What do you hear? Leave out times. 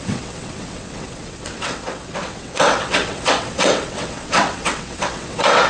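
Screwdriver driving a screw into the plastic body of a Maytag upright vacuum during assembly.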